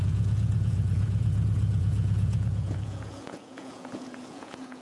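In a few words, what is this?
rumble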